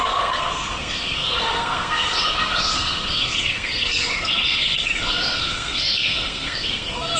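Many small songbirds singing at once, a dense stream of quick chirps and trills, with a lower, held call at the very start and again about one and a half seconds in.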